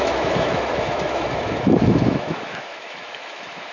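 Passing Pullman train with a Class 67 diesel locomotive moving away: its rumble and wheel clatter fade steadily, with a brief louder noise about two seconds in, and have mostly died away by about three seconds in.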